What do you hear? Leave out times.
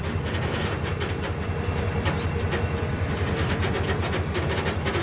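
Karachi Circular Railway train pulling out of the station, heard from on board: a steady rumble of the running train with a constant hum, and wheels clicking over rail joints.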